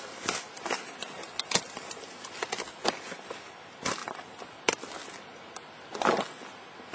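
Crackles and rustles of someone walking through dry grass and brush while handling the camera, with scattered sharp clicks and one louder, longer rustle about five and a half seconds in.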